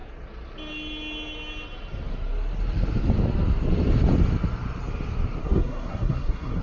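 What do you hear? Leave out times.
Street traffic.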